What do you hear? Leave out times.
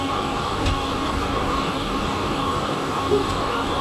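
Tram running slowly, heard from inside the vehicle: a steady hum of the drive and wheels on the rails, with a few faint ticks.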